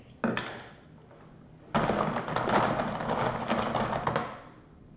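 Plastic markers clattering in a clear plastic storage bin as a hand rummages through them: a short clatter about half a second in, then a dense rattle of many small clicks lasting a couple of seconds.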